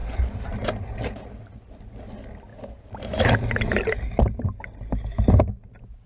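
Water splashing and sloshing around a waterproof action camera as it is dipped in and out of the pond surface beside a largemouth bass being released, with a muffled underwater rumble. Irregular splashes, the loudest about three and a half seconds in and again about five and a half seconds in, then it settles.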